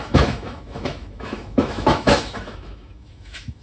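Handling noises on a workbench: a few short knocks and clatters of objects being moved and set down, the loudest about two seconds in.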